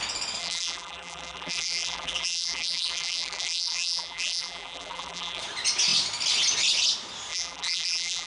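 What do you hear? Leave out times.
A flock of small caged birds in an aviary chirping in quick, repeated high calls.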